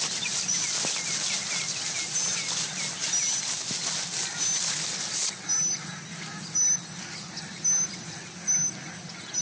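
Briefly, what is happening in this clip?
Birds chirping in short repeated calls over a steady high-pitched insect drone.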